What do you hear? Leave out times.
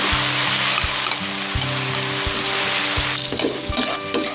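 Onion, garlic and fried pork belly chunks sizzling in oil in a metal wok, stirred with a metal spatula that scrapes and clicks against the pan.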